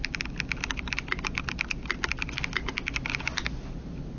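Fast typing on a MONSTAR AQUA 67, a 67-key wired/wireless mechanical keyboard with a clear housing: a quick run of key clacks that stops a little after three and a half seconds in.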